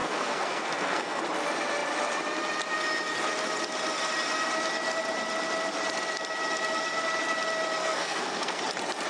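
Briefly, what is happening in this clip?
A 7.5-inch gauge ride-on box cab locomotive running along its track.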